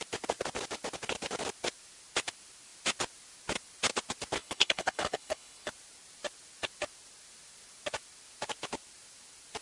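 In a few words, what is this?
camera handling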